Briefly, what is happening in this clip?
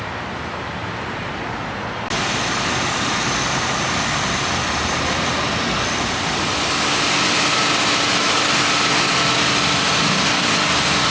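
Steady road traffic noise from a nearby street.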